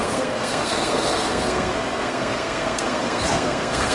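Amera Seiki MC-1624 CNC vertical machining center running with its Z axis being jogged: a steady mechanical running sound with no loud noise from the feed bearings, which the seller takes as a sign of good condition. A short click comes about three and a half seconds in.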